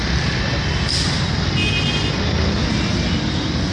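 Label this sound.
traffic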